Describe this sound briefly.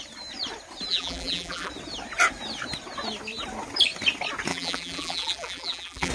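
A mixed flock of chickens and pigeons feeding on grain: many short, high chirps and peeps, hens clucking, and bursts of wing flapping as pigeons take off and land.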